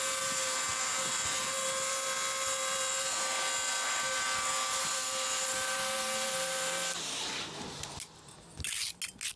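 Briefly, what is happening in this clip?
Ryobi pressure washer running with the steady hiss of the spray.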